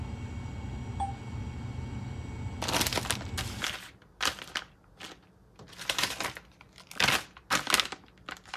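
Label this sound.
plastic bag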